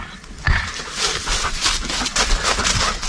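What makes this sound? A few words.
knocking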